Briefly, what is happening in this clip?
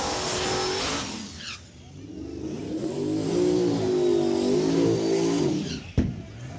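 Drag-race Buick Grand National doing a smoky burnout, its engine revving hard under a rising whine.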